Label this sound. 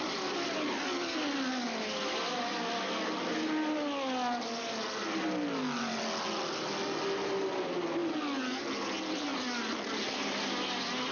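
race car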